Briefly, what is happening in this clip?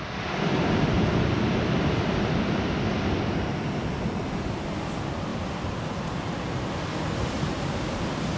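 Ocean surf breaking and washing over a sandy, rocky beach: a steady rush of noise.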